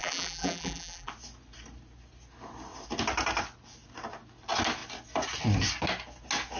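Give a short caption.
Irregular plastic clicks, knocks and rustles as hands work the body shell off an Arrma Mojave 6S radio-control truck, with a few sharper clicks louder than the rest.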